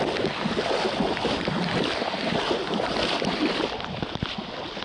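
Heavy rain falling on a flooded street, with feet splashing and sloshing through shallow floodwater and many irregular sharp taps and splashes throughout.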